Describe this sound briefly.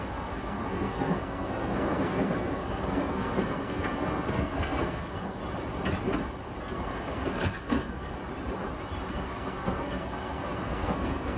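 Running noise inside a JR East E233-7000 series commuter car at speed: a steady rumble of wheels on rail, with a few sharp clacks from the wheels along the way.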